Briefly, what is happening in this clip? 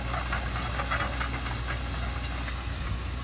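Kobelco SK140 crawler excavator's diesel engine running steadily under working load.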